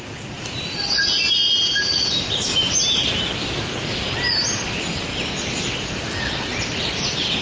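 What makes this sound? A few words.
animal calls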